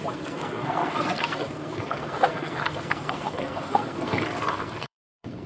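Water splashing and lapping around a small boat being paddled with a wooden paddle, with irregular short splashes of the strokes. The sound cuts out briefly near the end.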